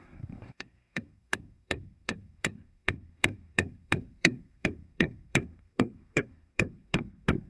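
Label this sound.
hammer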